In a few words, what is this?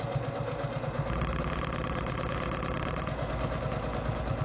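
sewing machine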